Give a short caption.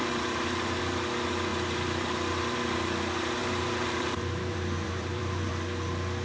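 Milling machine running with a 5/16-inch end mill cutting a slot into a metal bar: a steady motor hum under the noise of the cut.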